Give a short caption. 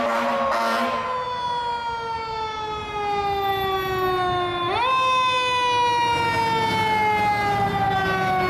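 Fire engine siren wailing: it repeatedly rises quickly in pitch.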